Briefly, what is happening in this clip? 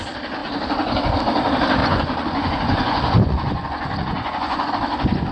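Narrow-gauge Andrew Barclay steam locomotive running along the line: a steady mix of quick exhaust beats and wheel-on-rail noise.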